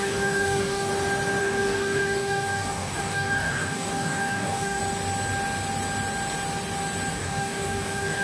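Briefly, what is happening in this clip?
Heavy-duty automatic edgebander (NikMann KZM6-RTF-CNC) running with its dust extraction: a steady machine drone with a constant high whine.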